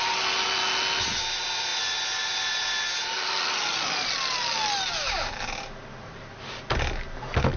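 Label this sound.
angle grinder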